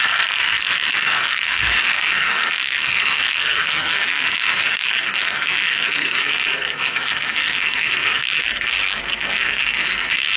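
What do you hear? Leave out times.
Roulette ball rolling around the track of a spinning roulette wheel: a steady rolling whir that slowly grows quieter as the ball loses speed.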